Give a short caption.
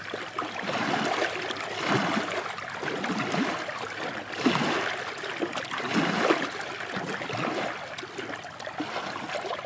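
Water splashing.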